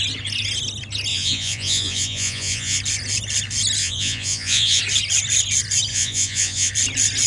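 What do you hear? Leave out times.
Budgerigar chicks begging in the nest while the hen feeds them.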